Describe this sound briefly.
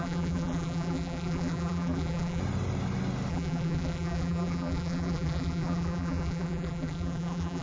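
Riding lawn mower engine running steadily with its blades cutting through tall meadow grass, a slow regular throb in its low hum.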